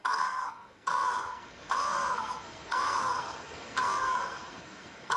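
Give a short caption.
Crows cawing.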